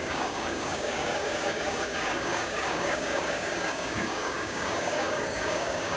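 Gas torch flame running with a steady rushing hiss, burning the isopropyl alcohol off a fresh epoxy surface.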